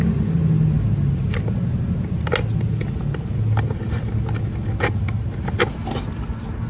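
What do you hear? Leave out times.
Hex key working the centre bolt of a chrome motorcycle air cleaner cover: a handful of sharp, irregular metallic clicks and taps as the key turns and knocks against the bolt and cover.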